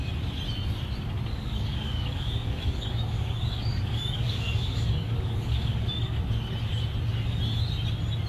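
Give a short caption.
A large flock of birds calling all at once: a dense, continuous high chatter of many small overlapping calls, over a steady low hum.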